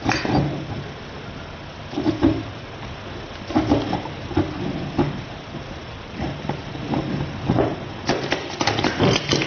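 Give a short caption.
Hand tubing cutter being turned around copper tubing, with scraping stretches as it cuts, and clicks and knocks of the tool, copper pipe and copper elbow fittings being handled on a wooden board.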